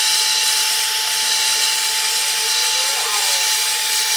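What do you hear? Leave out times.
Handheld butane blowtorch flame hissing steadily as it is swept over a pine board to char the surface.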